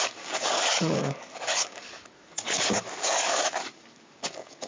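Styrofoam packing blocks being pulled apart, scraping and rubbing against each other in several noisy bursts, with tape and plastic wrap crinkling.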